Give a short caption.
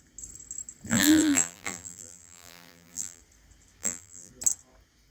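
Scattered light clicks, taps and rustles as a feathered cat wand toy is waved about over a cat tower.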